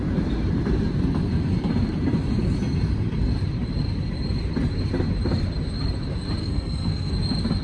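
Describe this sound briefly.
Freight train cars rolling past, with a steady rumble of steel wheels on the rails.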